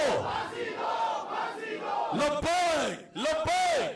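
Slogan chanting at a rally: a man shouting slogans through a microphone and PA, answered by a crowd shouting in unison. The shouts are long and drawn out, with two separate ones in the second half.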